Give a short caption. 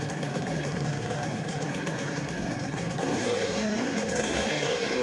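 Yamaha TZM 150's single-cylinder two-stroke engine idling.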